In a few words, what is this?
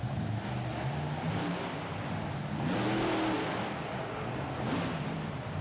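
monster truck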